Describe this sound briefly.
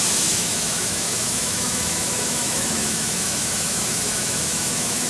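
Steady hiss of steam from a parked, fired-up steam locomotive, with a low hum underneath.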